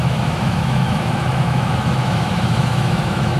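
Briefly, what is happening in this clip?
Claas Jaguar 970 forage harvester's MAN V8 diesel running steadily under load while the machine chops sorghum. A heavy, steady drone carries a faint steady whine above it.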